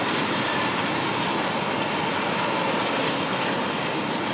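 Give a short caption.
CPR freight train's tank cars rolling slowly past, wheels clicking over the rail joints with a faint high wheel squeal.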